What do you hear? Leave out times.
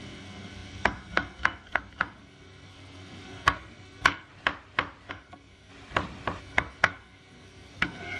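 A chef's knife chopping garlic on a wooden cutting board.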